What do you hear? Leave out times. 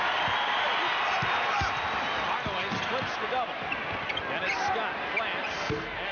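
A basketball bouncing on a hardwood arena floor, a series of low thumps under steady crowd noise, with short squeaks of sneakers on the court.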